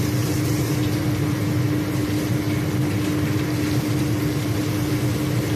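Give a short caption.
Raw chicken pieces sizzling in hot oil in a wok, a steady frying hiss over a constant low hum.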